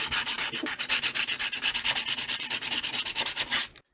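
Sandpaper rubbed rapidly back and forth over the hard plastic neck of a Breyer model horse, about ten strokes a second. It is smoothing the rough surface left by a Dremel.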